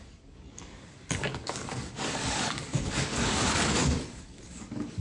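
Rustling of cardboard box flaps and plastic wrapping as a boxed artificial Christmas tree is unpacked by hand. The rustle starts about a second in, builds, and dies down about four seconds in.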